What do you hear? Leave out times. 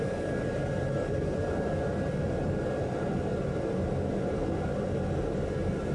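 Foundry melting furnace's burner running with a steady rushing noise and a faint steady whine.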